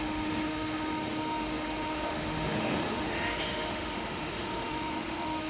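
Electric three-way (VNA) forklift stacker's hydraulic pump motor running with a steady hum as the fork head swings the raised pallet sideways.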